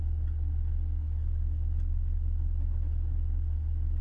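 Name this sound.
boat engine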